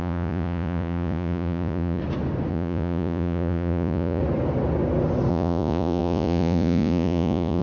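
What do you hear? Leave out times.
Road traffic passing close by.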